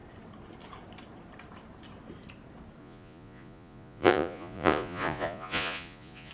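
A green tea Kit Kat wafer being chewed, with faint scattered crunches at first. About four seconds in comes a run of louder sharp crackles and rustles that lasts a couple of seconds.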